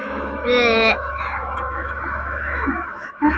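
A young child's short high-pitched vocal sound, rising in pitch, about a second in, followed by indistinct background voices over a steady low hum.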